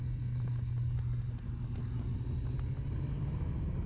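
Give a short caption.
Triumph Street Triple's three-cylinder engine running hard up a twisty road, its pitch rising and falling with the throttle through the bends, under heavy wind noise.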